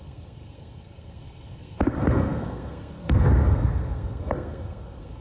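Aerial firework shells bursting: two bangs about one and a half seconds in, then a louder bang with a long rolling echo, another single bang, and a quick run of crackling reports near the end.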